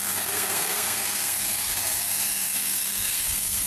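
Steady hiss of water jets spraying from a PVC undercarriage-washer wand fed by a garden hose, striking the underside of a vehicle and the wet pavement.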